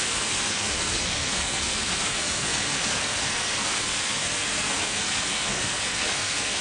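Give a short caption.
A steady, loud hiss with no tone or rhythm to it, unchanging throughout.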